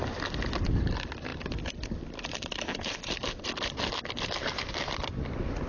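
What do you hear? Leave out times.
Foil-and-plastic instant coffee sachets crinkling and rustling as they are torn open and emptied into plastic cups, many small crackles throughout, over a steady low rumble of wind on the microphone.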